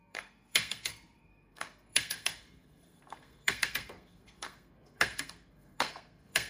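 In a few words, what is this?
pop-it toy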